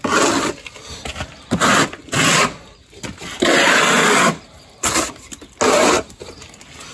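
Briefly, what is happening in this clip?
Hand trowel scraping thin-coat render along the bottom of a rendered wall in a series of strokes, taking the excess off.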